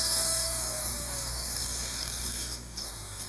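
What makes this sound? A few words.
arc welding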